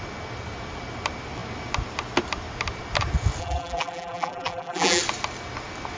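A bear working at a bird feeder on the ground: scattered clicks and knocks of claws and teeth on the feeder, then one louder crack about five seconds in.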